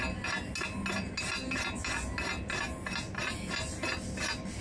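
Steel nuts clinking against metal as they are handled: a steady run of light metallic clicks, about four a second.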